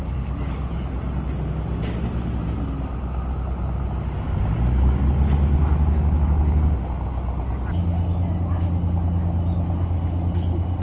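A motor vehicle engine running low and steady. About four seconds in it revs up and runs louder for a couple of seconds, then drops back and settles into a steady idle.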